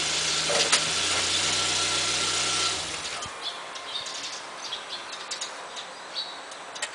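Hyundai Kona's engine idling steadily, with a sharp click about half a second in. The engine is switched off about three seconds in, leaving faint outdoor ambience with a few short high chirps.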